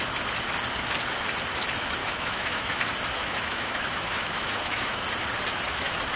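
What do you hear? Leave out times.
Steady rain falling on a wet road, an even hiss with the fine patter of individual drops.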